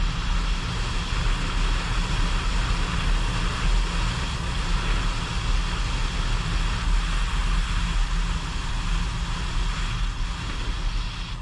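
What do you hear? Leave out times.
Steady rush of wind and road noise over a GoPro action camera's microphone on a vehicle climbing a mountain road, with a low engine drone beneath.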